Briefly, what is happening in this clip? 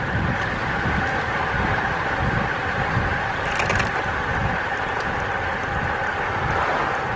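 Steady wind rush and road noise of a road bike riding at speed, with low buffeting on the camera's microphone.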